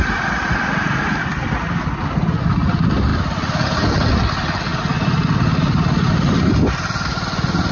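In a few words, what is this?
motorcycle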